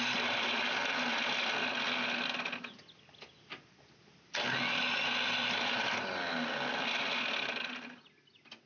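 Ford 3000 tractor's starter motor whirring in two long bursts, the second starting about four seconds in, without turning the engine over. It is really not supposed to sound like that: the starter's worn pinion is not engaging the flywheel, which the owner guesses comes from a weak battery.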